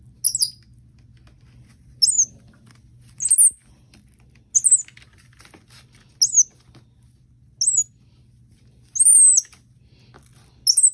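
Baby common squirrel monkey giving short, high-pitched chirping peeps, about eight of them spaced roughly a second and a half apart, over a faint low hum.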